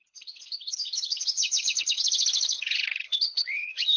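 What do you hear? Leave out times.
White canary singing a phrase of fast, high trills.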